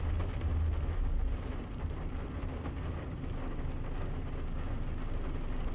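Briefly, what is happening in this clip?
Rain falling on a pickup truck's windshield and roof, heard from inside the cab over the low rumble of the truck rolling on a wet road.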